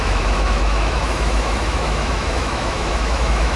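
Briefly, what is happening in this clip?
Hong Kong Tramways VVVF double-deck electric tram running.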